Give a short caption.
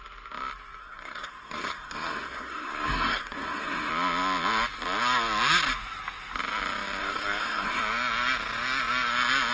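Dirt bike engine being ridden hard over rough ground.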